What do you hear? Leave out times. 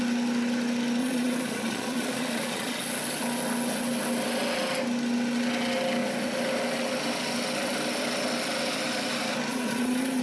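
Wood lathe running with a steady hum while a turning chisel cuts a spinning wooden spindle.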